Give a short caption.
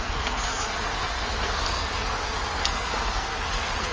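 Heavy rain falling steadily on a van. A few low thumps sound over it.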